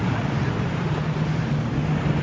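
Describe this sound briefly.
Surf washing onto a sandy beach, with a steady low motor drone running underneath.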